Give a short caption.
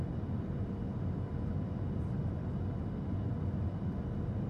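Steady cabin noise inside a Boeing 737-700 on its landing approach: the drone of its CFM56-7B engines and the rush of air along the fuselage, with a steady hum and a fainter higher tone running through it.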